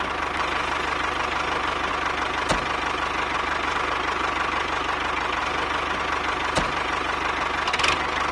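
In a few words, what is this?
electric motor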